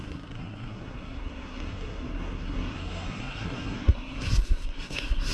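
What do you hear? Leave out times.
Honda 420 ATV's single-cylinder four-stroke engine running under way, with heavy wind noise on the microphone.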